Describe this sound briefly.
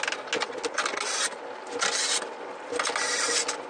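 Furniture assembly sounds: irregular knocks, clicks and clatter of metal frame parts and wooden panels being handled, with rubbing and scraping, and now and then a short whir of a cordless screwdriver driving screws.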